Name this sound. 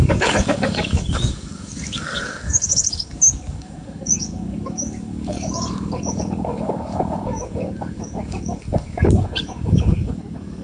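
guinea fowl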